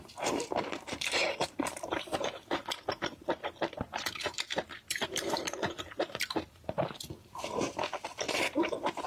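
Close-up eating sounds of a pig blood sausage (pork large intestine stuffed with pig blood): gloved hands tearing it apart, then biting into it, with a dense run of wet clicks and smacks.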